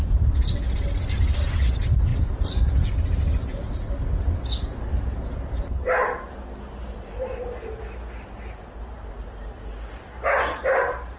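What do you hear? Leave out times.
Short animal calls.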